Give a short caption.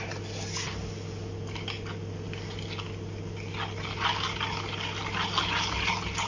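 A metal spoon stirring chocolate milk with dulce de leche in a plastic measuring jug, dissolving the dulce de leche.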